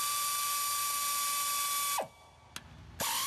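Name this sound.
air ratchet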